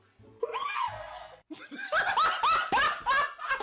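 A person laughing hard: one high cry about half a second in, then a fast run of high-pitched laughs, about three a second.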